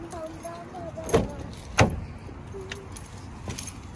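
Keys jangling and the driver's door of a Nissan Murano being opened: two sharp clicks about a second and a half and two seconds in.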